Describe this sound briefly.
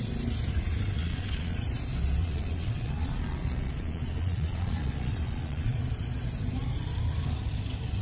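Battery-powered Rail King toy steam locomotive running around its plastic track, with the steady noise of its small electric motor and wheels.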